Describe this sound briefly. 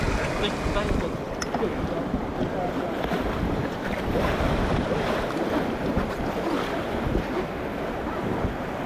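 Rushing river water around an inflatable raft.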